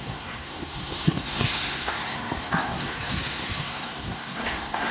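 Steady hiss of escaping steam from a steam locomotive with a goods train, broken by a couple of dull low thumps, one about a second in and one near the end.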